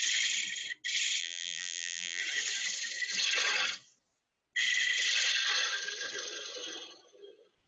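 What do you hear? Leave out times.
Turning gouge cutting cherry on a spinning bowl on a wood lathe, shaving wood in three passes.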